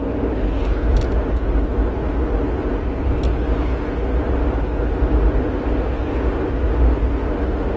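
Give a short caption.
Road noise inside a rental-car shuttle van driving at speed: a steady low rumble of tyres and engine, with a few faint clicks.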